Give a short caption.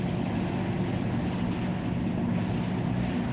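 Diesel-electric yard locomotive running past with its slug.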